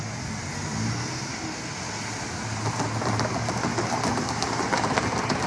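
Sacramento RT light-rail train approaching a grade crossing: a steady low hum that grows gradually louder, with many faint rapid clicks joining about two and a half seconds in.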